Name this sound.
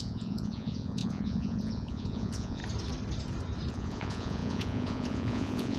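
chopsticks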